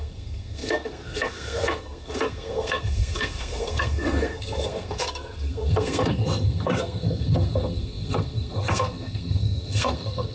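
Knives chopping okra: a run of sharp, irregular taps, about two a second. A faint steady high tone comes in about halfway through.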